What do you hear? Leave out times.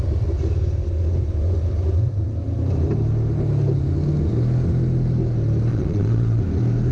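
Side-by-side UTV engine running while driving a rough dirt trail.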